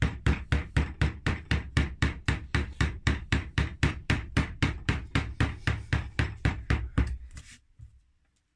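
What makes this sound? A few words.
chisel and mallet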